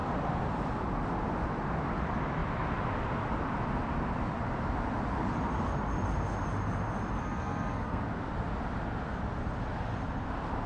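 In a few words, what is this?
subway train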